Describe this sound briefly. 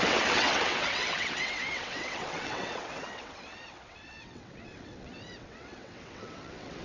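Surf from a rough sea.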